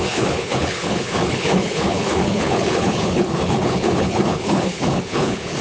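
Laserwash undercarriage and side-wash jets spraying water against the car, heard from inside the cabin as a steady hiss that eases off near the end.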